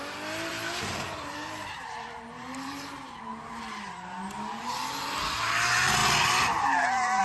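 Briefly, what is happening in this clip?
Drift car engine revving up and down again and again as the driver works the throttle, with the rear tires squealing and skidding through a smoking slide.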